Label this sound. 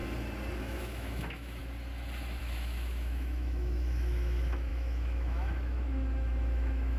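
excavator engine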